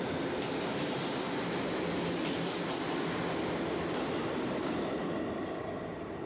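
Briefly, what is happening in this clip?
R211A subway train accelerating out of the station.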